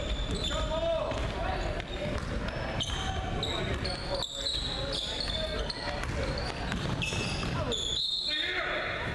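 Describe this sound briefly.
Basketball game in an echoing gym: a ball bouncing on the hardwood court, with indistinct voices of players and spectators throughout.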